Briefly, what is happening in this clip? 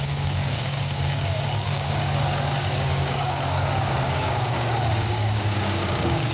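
Engines of a pack of demolition-derby pickup trucks and vans running together, a steady low rumble.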